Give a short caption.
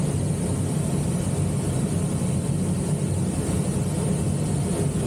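Steady rush of airflow around the canopy of an ASK 21 two-seat glider in flight, heard inside the cockpit, with an even low rumble and no engine.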